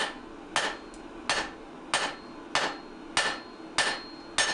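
Hand hammer striking a damascus steel billet on an anvil in a steady rhythm, eight blows about 0.6 s apart, each ringing briefly. The smith is tapering the billet's end.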